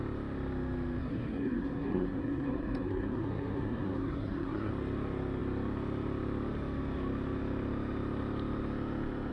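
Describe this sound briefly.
ATV engine running steadily under way, its note rising and falling with speed.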